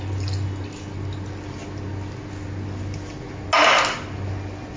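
Milk poured from a plastic measuring cup over raw chicken in a glass bowl, faintly, then a short knock of kitchenware just under four seconds in. A steady low hum runs underneath.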